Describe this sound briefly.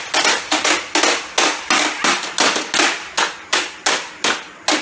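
Plastic toy mallets banging on a plastic whack-a-mole pop-up toy.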